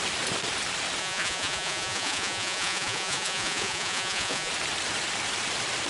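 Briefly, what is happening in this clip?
Light rain falling steadily: an even hiss with scattered faint ticks of drops.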